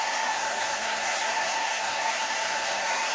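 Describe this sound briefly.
A few faint clicks.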